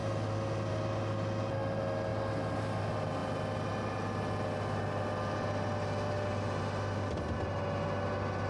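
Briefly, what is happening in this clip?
Tractor-driven twin vertical auger diet feeder mixer running as feed is tipped into its tub, the augers turning and chopping the load.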